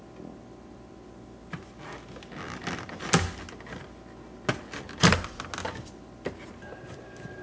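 Plastic trim clips of a Toyota JZX90's gauge-cluster surround being pulled loose by hand. Handling and scattered clicks are broken by two loud sharp snaps, about two seconds apart, as the clips let go.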